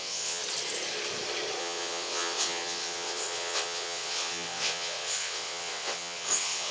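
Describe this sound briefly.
Outdoor ambience.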